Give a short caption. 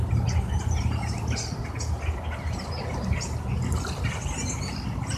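Songbirds chirping in many short, scattered calls over a steady low rumble.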